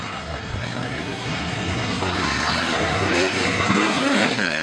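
Motocross bike engines revving up and down as riders take the track, the pitch climbing and dropping repeatedly and the sound growing louder toward the end as bikes come close.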